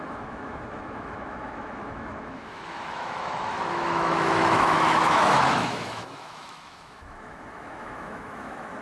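Audi A5 Cabriolet TDI quattro passing close by: its turbodiesel engine and tyre noise swell to a loud peak about five seconds in, then cut off abruptly. Steady rushing road and wind noise before and after.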